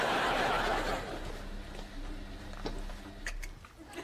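Studio audience laughing, loud at first and dying away after about a second, then rising again near the end.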